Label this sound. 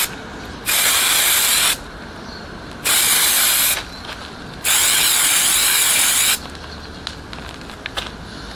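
spray can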